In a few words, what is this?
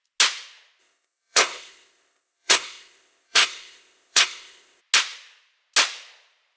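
pistol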